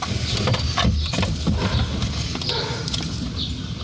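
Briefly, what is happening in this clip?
Plastic center-dash trim panels of a 2016 Ford F-150 being handled and pressed back into place, a continuous run of irregular clicks, knocks and rustling.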